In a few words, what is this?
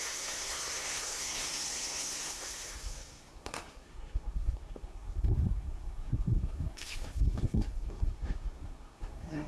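garden hose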